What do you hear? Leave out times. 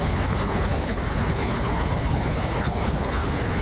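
A boat's engine running steadily with a loud, low drone, heard from on board the moving boat, with people talking over it.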